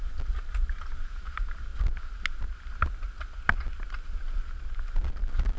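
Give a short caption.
Wind buffeting the microphone of a camera riding on a mountain bike descending a rocky trail, with frequent clicks and knocks as the bike rattles over rocks and ruts.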